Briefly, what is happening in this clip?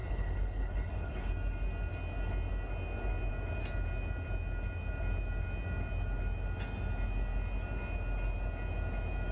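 Union Pacific GP60 diesel-electric locomotives, each with a 16-cylinder EMD 710 engine, rumble past at low speed.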